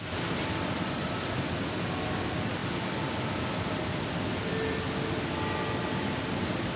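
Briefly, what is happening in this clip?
Steady hiss of recording noise filling the sound.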